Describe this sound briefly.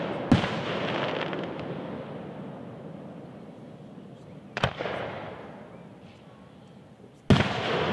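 Fireworks show shells bursting overhead.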